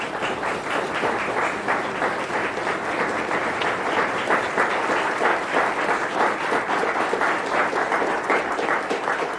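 Club audience applauding steadily, a dense patter of many hands clapping, welcoming a singer who has just been announced onto the stage.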